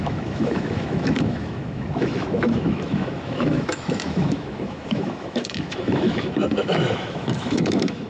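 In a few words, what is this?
boat hull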